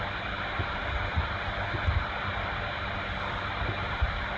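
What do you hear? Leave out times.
Steady background hiss of a computer recording's noise floor.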